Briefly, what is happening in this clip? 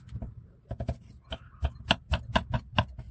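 Kitchen knife chopping young cucumbers into large chunks on a wooden cutting board.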